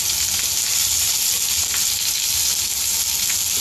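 Salmon fillets frying skin-down in hot olive oil in a frying pan: a steady sizzle with a few faint crackles.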